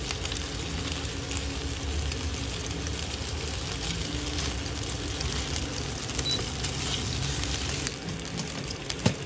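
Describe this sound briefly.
Dumplings frying in oil in a nonstick pan: a steady sizzle.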